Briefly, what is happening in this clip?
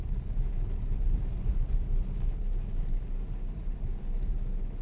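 Heavy rain heard from inside a car's cabin.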